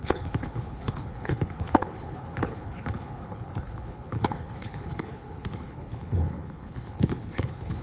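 Tennis ball hit against a practice wall: a series of sharp pops and knocks at irregular spacing, from racket strikes, the ball hitting the wall and bouncing on the court, over a low steady rumble.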